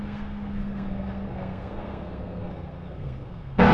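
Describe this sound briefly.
Vehicle engines running as trucks drive past.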